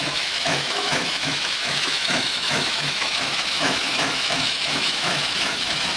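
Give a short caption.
SE&CR C Class steam locomotive working slowly with its train, hissing steam throughout over a steady beat of exhaust chuffs.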